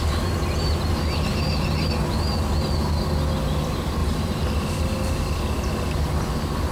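A bird sings a quick run of repeated chirping notes about a half to two and a half seconds in, over a steady low outdoor rumble.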